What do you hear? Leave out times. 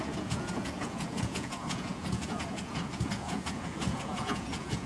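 Steam road roller running as it creeps over loose gravel, with a steady mechanical rumble and frequent sharp crackling clicks throughout.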